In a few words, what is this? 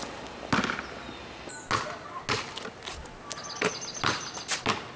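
whistle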